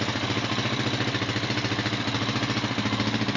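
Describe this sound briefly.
1998 Honda Foreman 450 ES ATV's air-cooled single-cylinder four-stroke engine idling steadily.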